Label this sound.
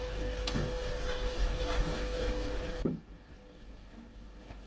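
machine hum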